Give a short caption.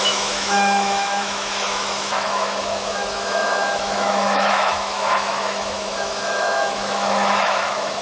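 Haas VF2SS CNC mill cutting with an end mill under air blast: a steady hiss of compressed air over the spindle's steady whine.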